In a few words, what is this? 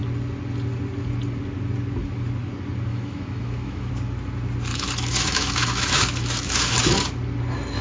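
paper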